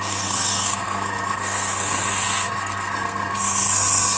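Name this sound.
airbrush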